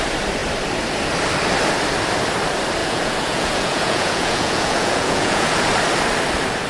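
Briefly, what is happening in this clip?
Ocean surf.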